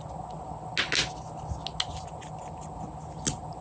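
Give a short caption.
Sharp plastic clicks and taps from a red makeup pen and its cap being handled, a handful scattered through.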